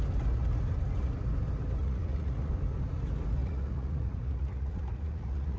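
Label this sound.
van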